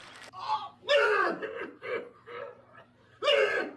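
A person's voice making a string of short wordless outbursts, about five, the loudest about a second in and near the end.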